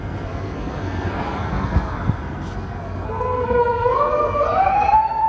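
Japanese police patrol car siren starting up, its wail climbing in pitch from about three seconds in and holding high near the end, over the steady noise of city traffic.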